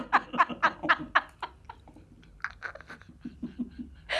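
Laughter: a run of quick ha-ha pulses that fades out about one and a half seconds in, then softer low chuckles, and a short breathy burst near the end.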